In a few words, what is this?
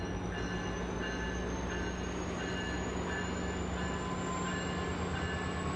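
train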